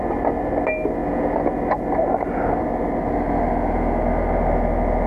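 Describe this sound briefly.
Carrier Infinity variable-speed heat pump outdoor unit running steadily, humming with several held tones. It is in pump-down mode with the liquid line closed, pumping the refrigerant into the outdoor unit. A few light clicks sound over it.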